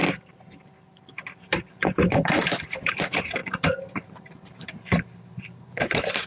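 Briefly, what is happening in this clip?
Kittens playing on a play mat with toys: irregular clattering, rustling and scraping, with a few sharp knocks.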